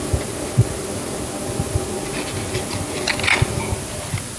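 Handling noise: a few soft knocks and light rustling as a small cardboard seed-kit box is held and turned right up against the microphone, with a cluster of knocks near the end, over a steady faint room hum.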